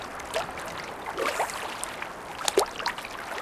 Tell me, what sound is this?
Gentle waves lapping against rocks on a lake in Eastern Washington.